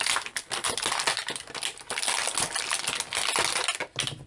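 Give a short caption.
Clear plastic packaging bag crinkling and crackling as it is handled and opened to take out plastic toy parts. It comes in two long stretches of dense crinkling.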